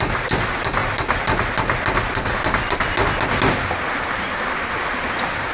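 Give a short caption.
Hammer tapping a nail into bamboo.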